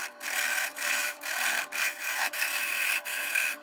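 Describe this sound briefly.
Wood lathe running with a steady motor hum while an abrasive sanding stick rubs against the spinning wood blank.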